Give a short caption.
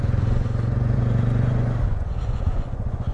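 TVS Ronin single-cylinder motorcycle engine running steadily at low road speed, heard from the rider's seat.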